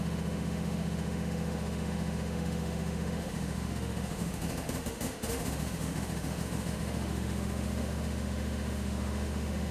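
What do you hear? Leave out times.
John Deere riding lawn tractor engine running steadily.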